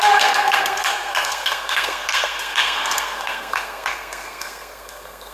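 Scattered hand clapping from a small audience, thinning out and fading away over about four seconds, with a few faint voices under it at the start.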